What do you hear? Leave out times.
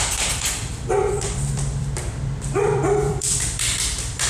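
Dogs barking a few short times, over many sharp taps and a steady low hum.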